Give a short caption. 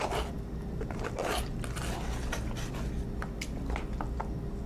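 Close-up chewing of crisp lettuce salad: irregular crunches and mouth sounds, with light clicks of a plastic fork picking at a takeout container.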